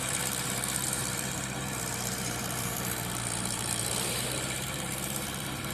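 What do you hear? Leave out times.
Farm tractor's diesel engine running steadily under load while its rotary tiller churns dry soil.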